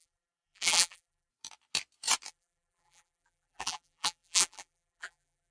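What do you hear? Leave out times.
Shotgun being handled and reloaded: a run of sharp metallic clicks and clacks from the shells and the action, in irregular groups and close pairs, with no shot fired.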